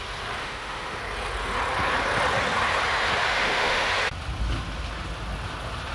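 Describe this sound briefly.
Hornby OO gauge live steam Flying Scotsman model locomotive running on garden track: a steady hiss over a low wind rumble.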